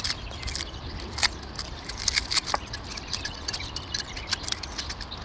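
Dry onion skin being peeled and scraped off with a small kitchen knife: light, irregular papery crackles and ticks.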